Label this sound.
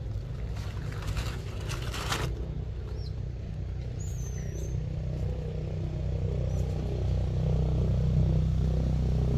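leaves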